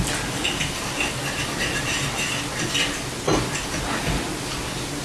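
A fork stirring a crumbly flour-and-salt play dough mix in a glass baking dish: faint scattered clicks and scrapes as the fork taps the glass, with one sharper click about three seconds in.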